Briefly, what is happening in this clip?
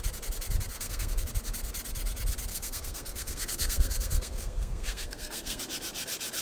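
Fine-grit sandpaper rubbed by hand in quick back-and-forth strokes over a primed steel school-bus panel, smoothing down paint runs.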